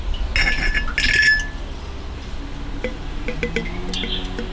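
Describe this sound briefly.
Glass lid clinking against a glass jar.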